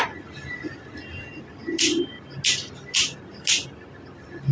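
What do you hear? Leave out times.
A series of about seven sharp, single clicks or snaps, unevenly spaced, with quiet room tone between them.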